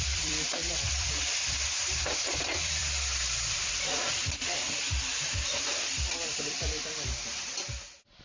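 Diced bacon and minced garlic sizzling in a hot wok, freshly added, while a plastic spatula stirs them, with scattered clicks and scrapes of the spatula on the pan. Near the end the sound cuts off abruptly and a much quieter sizzle follows.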